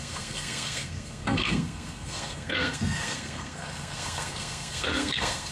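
Pigs grunting: short grunts in three bouts, a second or more apart.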